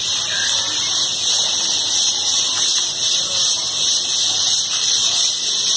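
Steady high-pitched hiss of outdoor ambience, swelling and fading slightly, with almost nothing in the low range.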